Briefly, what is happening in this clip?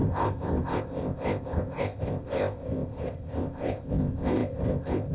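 Steel hand file rasping on a maple ukulele neck blank in quick, repeated strokes, hogging out the rough shape of the neck.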